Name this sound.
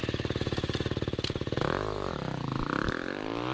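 dirt bike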